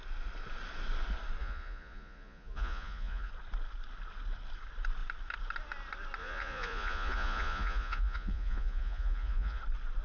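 Shallow surf washing at the shoreline, with wind rumbling on the microphone. From about five and a half seconds in there is a run of sharp clicks and splashing as a hooked blacktip shark is pulled through the shallows, and faint voices come in near the end.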